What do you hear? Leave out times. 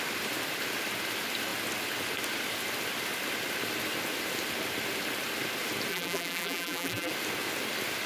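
Heavy rain falling steadily on a wet asphalt road and the surrounding trees.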